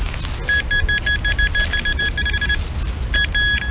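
Handheld metal-detecting pinpointer beeping in quick, even pulses of about seven a second that speed up, then a few more beeps and a short steady tone near the end: the signal that rises in rate as the probe closes on a buried metal target.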